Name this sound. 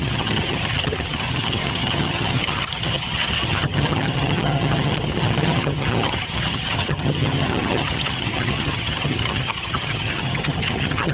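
rain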